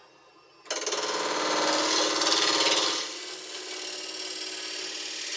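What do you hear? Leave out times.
Wood lathe spinning a plywood disc while a hand-held turning tool cuts its edge: a loud, steady scraping over the motor's hum.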